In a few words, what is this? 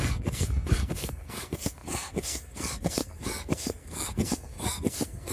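air pump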